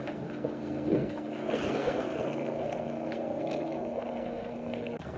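Canoe under way on a river: water splashing and lapping at the hull and paddle, with wind on the microphone. A steady low drone runs underneath and changes abruptly about five seconds in.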